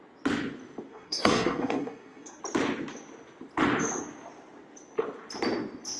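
Basketball being dribbled on a hardwood gym floor: sharp, echoing bounces every half second to a second, with short high squeaks of sneakers on the floor between them.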